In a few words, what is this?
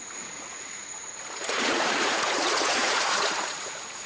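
water on hull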